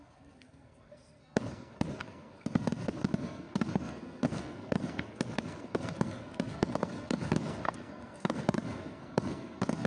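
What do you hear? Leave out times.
Aerial fireworks display.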